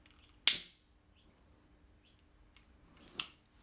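Long-nosed utility lighter clicking as it is used to light a candle: one sharp click about half a second in and a softer click near the end.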